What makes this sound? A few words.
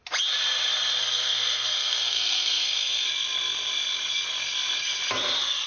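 angle grinder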